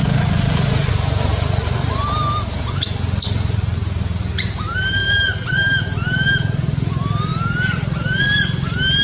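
Baby macaque crying: a run of about eight short, high cries that rise then level off, starting about four and a half seconds in, after a single brief high squeal about two and a half seconds in. A low steady hum runs underneath.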